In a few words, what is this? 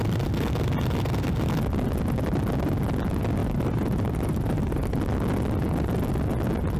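engine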